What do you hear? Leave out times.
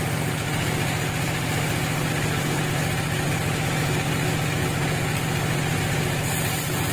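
Band sawmill running steadily, its blade cutting through a white teak (Gmelina arborea) log: a constant low machine drone with sawing noise over it.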